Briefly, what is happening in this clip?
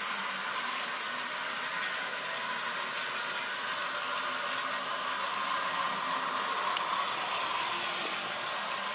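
Model railway locomotive and wagons running on sectional track.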